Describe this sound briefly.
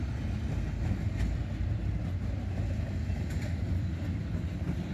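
Empty intermodal well cars of a freight train rolling past: a steady rumble of steel wheels on rail, with a few sharp clicks.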